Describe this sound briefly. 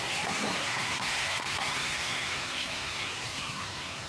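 Forest ambience: a steady hiss.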